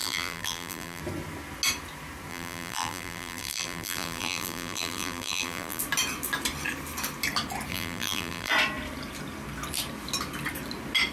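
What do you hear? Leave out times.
Spoons and dishes clinking as people eat: scattered light clinks of cutlery against ceramic bowls, plates and glasses, at irregular moments, with a few sharper knocks.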